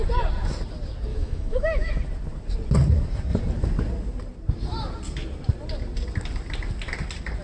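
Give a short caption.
Football match play: distant voices of players and spectators calling out.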